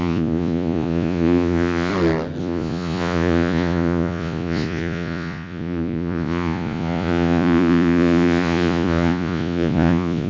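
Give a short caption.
Motocross dirt bike engines racing on a dirt track, revving up and down over and over as the riders accelerate and shift, with more than one bike heard at once.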